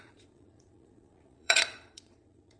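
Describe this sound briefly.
Metal spoon clinking and scraping against a glass mixing bowl while spooning thick batter over a skewered mozzarella stick. A few separate sharp clinks.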